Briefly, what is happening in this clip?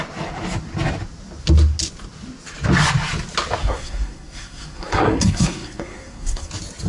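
Thin laser-cut plywood puzzle pieces and small wooden pins being handled and set down on a table: irregular taps, clacks and light thuds, with a few louder knocks.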